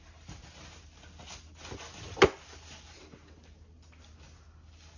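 Hard plastic carrying case of an annular cutter set being closed, shutting with one sharp click about two and a half seconds in, amid light handling rustles.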